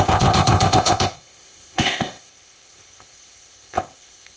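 A metal teaspoon knocking rapidly against a frying pan, about ten knocks a second for just over a second, as butter is shaken off it into the pan. A shorter clatter follows about two seconds in, and a single sharp knock about four seconds in.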